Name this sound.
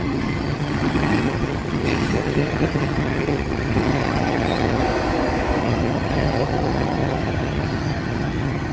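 train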